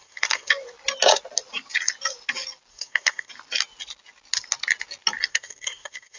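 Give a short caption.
Monk parakeets feeding at a seed tray close to the microphone: a rapid, irregular run of sharp clicks and crunches as their beaks crack seed shells and pick through the seed.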